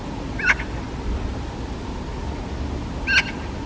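Eurasian magpie giving two short calls with a twisting pitch, about three seconds apart, over a steady low rumble.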